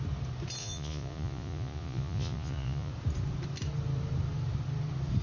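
Metal hand tools clinking against metal a few times, the clearest clink about half a second in with a short bright ring, over a steady low hum.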